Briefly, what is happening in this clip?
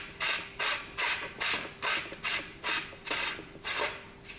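Bicycle bottom bracket cup being screwed by hand into the frame's threaded bottom bracket shell.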